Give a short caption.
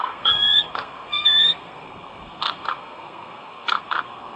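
Bald eagle calling from the nest.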